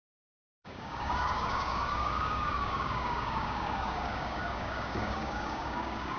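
An emergency-vehicle siren sounding a slow wail, rising and falling twice, over a steady low city rumble, starting about a second in out of silence.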